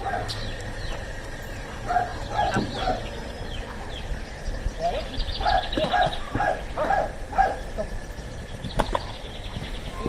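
A dog barking faintly in short runs of several barks, about three a second.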